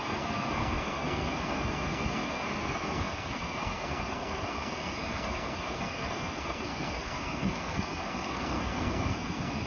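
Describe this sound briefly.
Man-made waterfall cascading over rock steps.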